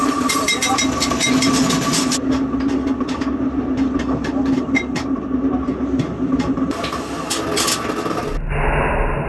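Drill press running with its bit cutting through the steel rivets of a clutch disc under cutting oil, a steady motor hum with sharp ticks of metal and breaking chips; it is drilling out the old rivets to take off the worn friction lining. About eight and a half seconds in the sound turns abruptly duller and muffled.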